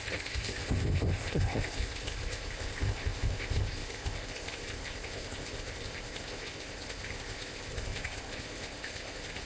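Water trickling and pouring steadily into a koi pond, with a faint steady hum under it and a few low thumps about half a second in.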